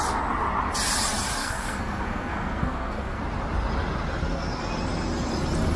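Low rumble of city street traffic, with two short hisses of released air near the start, the second lasting about a second, typical of a heavy vehicle's air brakes.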